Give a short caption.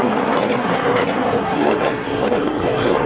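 Single-engine jet of a USAF F-16 Fighting Falcon flying display manoeuvres, a loud continuous jet noise with wavering tones.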